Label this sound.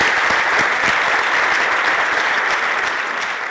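applause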